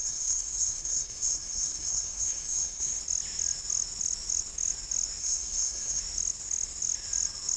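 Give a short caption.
A steady, high-pitched pulsing insect chorus.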